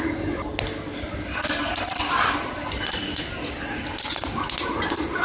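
Mustard seeds popping in hot oil in a tempering for sambar, with urad dal frying beside them. Sharp, scattered pops start about one and a half seconds in and come in quick clusters after that.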